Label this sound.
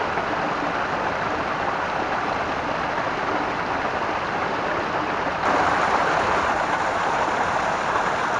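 stream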